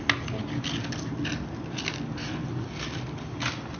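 Small blue-handled children's scissors snipping through construction paper, a string of short, irregular snips with the paper crinkling between them.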